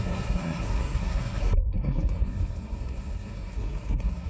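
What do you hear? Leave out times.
Ambient drone: a steady low rumble under several held tones.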